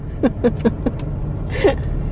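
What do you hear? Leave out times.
A meow-like call.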